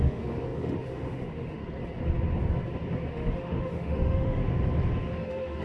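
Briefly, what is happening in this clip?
Road noise inside a vehicle cruising on an expressway: a steady low rumble of tyres on the road, with a whine that slowly drifts in pitch.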